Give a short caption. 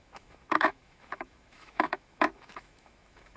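Footsteps crunching and rustling on a path covered in dry fallen leaves, in irregular clusters of short crackles with brief pauses between them.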